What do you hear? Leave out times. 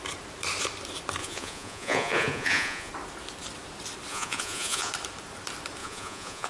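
Hands prying and twisting at the plastic lid of a Play-Doh tub, giving irregular sharp plastic clicks, snaps and short scrapes.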